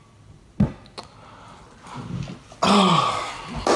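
A single sharp knock about a second in, the loudest sound, followed by a lighter click. Near three seconds comes a short breathy vocal exhale with a slight falling pitch, and another sharp click comes just before the end.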